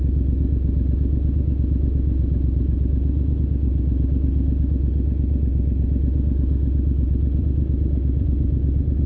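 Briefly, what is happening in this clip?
Triumph Scrambler 900's parallel-twin engine, breathing through an aftermarket Zard exhaust, running steadily at low revs, mostly at idle.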